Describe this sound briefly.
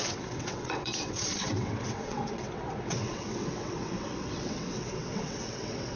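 Small metal clinks and scrapes with cloth rustling as valve caps and a hex wrench are handled at an air-conditioner outdoor unit's service valves.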